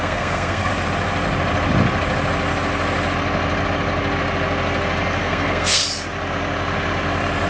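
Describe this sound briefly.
Heavy diesel truck and skid steer engines running steadily at low speed.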